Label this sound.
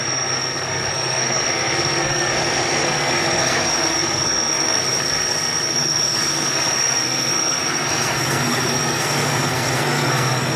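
freight train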